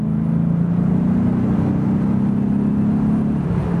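A Morgan Plus 8's 3.9-litre Rover V8 pulling steadily, heard from the open cockpit with wind rushing past. Its pitch climbs a little, then drops away near the end as the driver works the gear lever.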